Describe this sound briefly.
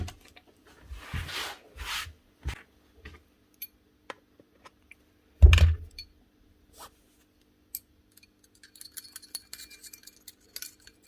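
Small steel nibbler parts handled on a concrete floor.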